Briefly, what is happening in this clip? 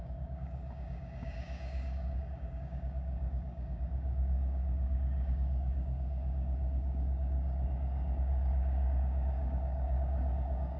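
Diesel freight locomotives, a CN SD70M-2 leading, running steadily with a deep engine rumble and a steady whine.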